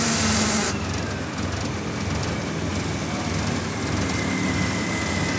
Santiago de Cuba, calle Aguilera near market place
6 December 2003, 17:52